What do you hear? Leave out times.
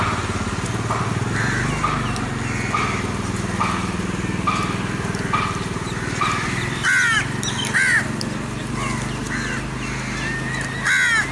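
A flock of house crows cawing over and over, a few calls louder and closer than the rest.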